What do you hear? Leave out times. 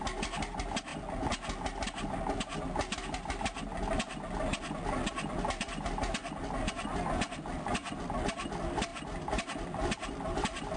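Kramper vertical single-cylinder stationary engine running steadily with an even, regular beat.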